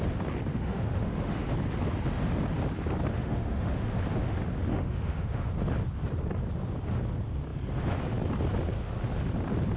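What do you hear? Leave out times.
Wind rushing over the microphone of a camera moving along a road, a steady low rumble, with road and vehicle noise mixed in.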